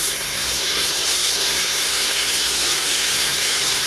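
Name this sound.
frying food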